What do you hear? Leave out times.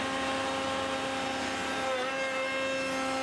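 A few light knocks and handling sounds.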